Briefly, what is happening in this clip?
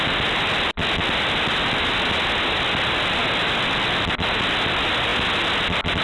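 Loud, steady static hiss from a low-quality recording, broken by four brief dropouts.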